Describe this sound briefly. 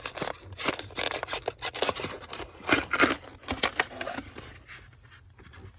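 Irregular scraping, rustling and crackling of carpet and foam floor padding being pulled up and handled, with the phone rubbing against the material.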